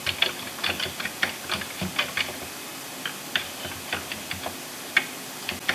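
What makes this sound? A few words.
keyboard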